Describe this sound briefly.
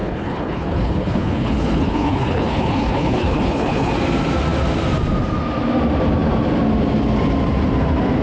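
Kobe Municipal Subway Seishin-Yamate Line train pulling into an underground station and braking to a stop. Its running noise grows as it arrives, and its motor whine falls steadily in pitch as it slows.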